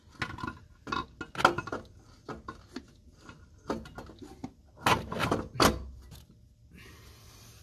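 Irregular metal clunks and knocks of a turbocharger being worked down onto its pedestal on a 7.3 Power Stroke diesel, the loudest a little past halfway. A short rustling hiss follows near the end.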